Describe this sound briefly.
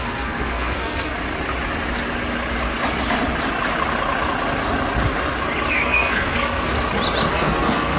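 Scania P410 tipper truck's diesel engine idling with a steady low hum.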